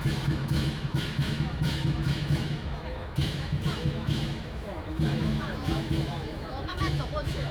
Yi 1st Rd., Zhongzheng Dist., 基隆市 - Keelung Mid.Summer Ghost Festival
Festivals, Walking on the road, Traditional and modern variety shows, Keelung Mid.Summer Ghost Festival
Zhongzheng District, Keelung City, Taiwan, 16 August